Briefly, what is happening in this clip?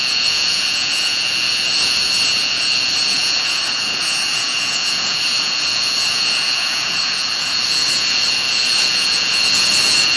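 F-15C Eagle's twin Pratt & Whitney F100 turbofan engines running at taxi power: a loud, steady jet whine with two high-pitched tones over a rushing hiss.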